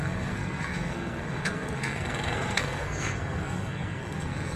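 Steady rumble of busy street traffic, with a few faint clicks from a knife cutting watermelon flesh into cubes.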